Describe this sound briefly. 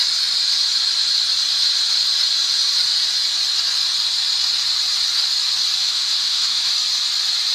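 White noise played continuously as a sleep and relaxation sound: a steady, high-pitched hiss that does not change.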